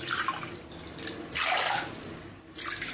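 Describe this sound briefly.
Water poured by the cupful into a steel pan of sugar, measured out for sugar syrup.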